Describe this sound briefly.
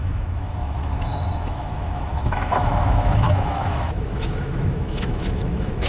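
Barley-and-potato wort poured from a large pot through a metal mesh strainer into another pot.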